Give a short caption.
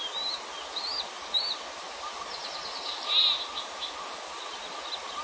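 Bird calls.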